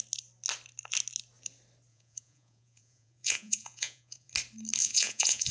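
Small clear plastic cap fidget with a press-in centre being pushed in and out, giving sharp plastic clicks and pops. There are a few at first, a pause of about two seconds, then a quicker run of clicks near the end.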